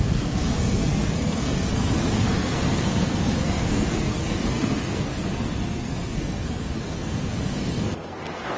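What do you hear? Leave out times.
Heavy surf breaking and washing over a rocky shore, a continuous rush of foaming water.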